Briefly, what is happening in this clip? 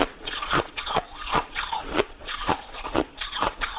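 Close-miked crunching of ice dipped in cola, bitten and chewed in a fast, continuous run of crisp crunches.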